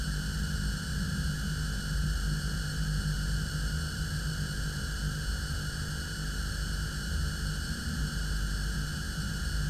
sound of two laptop power supplies (recorded with two superlux cardioid microphones, each touching the unit, gain cranked up.